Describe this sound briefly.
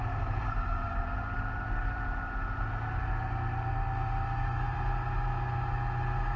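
2016 BMW S1000R's inline-four engine running on a steady climb, heard from the bike itself with wind rushing over the microphone.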